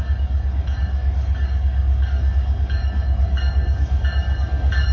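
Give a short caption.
Alaska Railroad diesel locomotives rumbling with a deep, steady throb as they draw a passenger train slowly into the station.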